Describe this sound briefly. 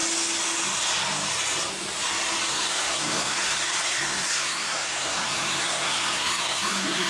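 CO2 laser cutter cutting fabric: a steady rushing hiss of air, with short humming tones that come and go as the cutting head's motors drive it along the cut lines.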